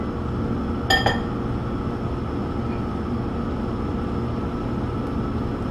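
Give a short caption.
Battered onion rings frying in oil in a cast-iron skillet: a steady sizzle and bubble.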